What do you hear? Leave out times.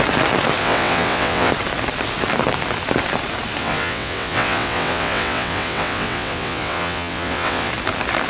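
Heavy downpour: dense, steady rain falling on a gravel path and the surrounding trees and undergrowth.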